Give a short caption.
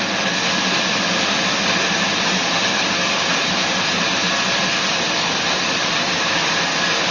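Sawmill saw running steadily as it cuts through a large log: a constant mechanical drone with a steady hum and a higher whine, holding the same pitch and level throughout.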